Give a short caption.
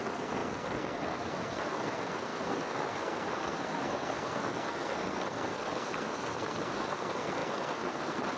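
Steady rushing noise of a road vehicle travelling at speed, tyre and wind noise with no clear engine note.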